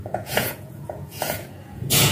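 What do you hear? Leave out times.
Kitchen knife cutting raw potato slices into thin strips on a wooden cutting board: a series of short, irregular cuts and taps of the blade on the board.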